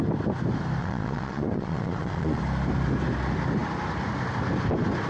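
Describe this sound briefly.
Heavy-duty tow truck's diesel engine idling with a steady low hum, under wind buffeting the microphone.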